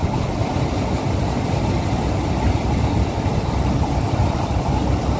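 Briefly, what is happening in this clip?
Harvester's engine and threshing machinery running at a steady drone while seed pours from its unloading spout onto a pile.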